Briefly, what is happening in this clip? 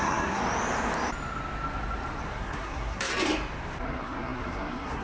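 Steady street traffic noise with small birds chirping high above it.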